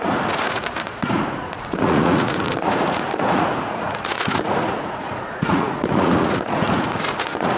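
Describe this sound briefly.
Fireworks display: a rapid, continuous run of sharp bangs and crackles from shells bursting overhead.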